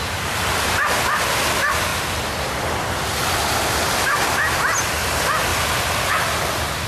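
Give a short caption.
Small waves washing onto a sandy beach.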